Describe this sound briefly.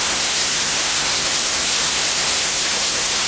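Steady running noise of an automatic steel-sheet cutting line.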